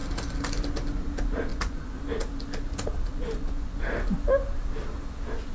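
Typing on a keyboard: quick, irregular key clicks over a steady low room hum. About four seconds in, a faint muffled sound with brief pitch glides comes through.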